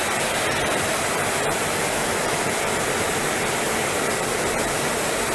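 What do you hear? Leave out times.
Chocolate processing machinery running: a steady, unbroken mechanical noise with a faint high whine in it.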